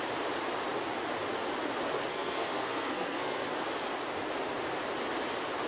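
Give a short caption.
Steady rushing of whitewater pouring through a river hole.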